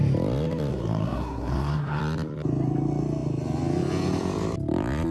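Motorcycle engine revved repeatedly, its pitch rising and falling several times.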